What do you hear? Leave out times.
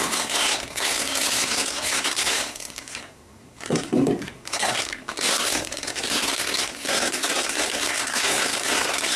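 Clear plastic packaging bags crinkling and rustling as parts are unwrapped by hand, in long stretches with a couple of short pauses. A few knocks as the parts are handled.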